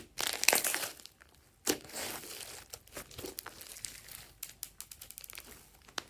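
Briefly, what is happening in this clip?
Hands poking, pressing and stretching glossy slime, which gives off sticky crackling and popping clicks. The clicks come in bursts with quieter gaps between them.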